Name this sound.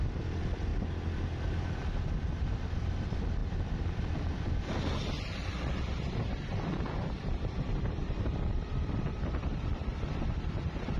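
wind noise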